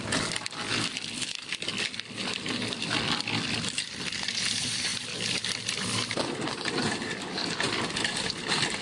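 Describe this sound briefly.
Drum concrete mixer turning, with a crumbly cinder-block mix of slag, ash, sand and cement tumbling inside it: a steady, dense gritty crackling and rattling.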